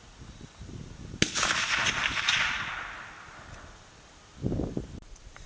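A single shot from a Winchester Model 94 lever-action rifle in .30-30 about one and a half seconds in, followed by its echo rolling away over about two seconds. A short low rumble comes near the end.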